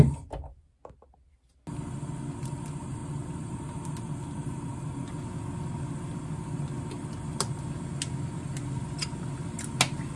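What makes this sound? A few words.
cooking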